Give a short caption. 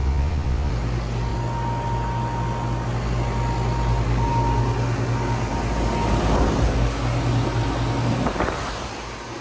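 Residential central air-conditioner condensing units running: a steady low compressor hum under the rush of the condenser fan.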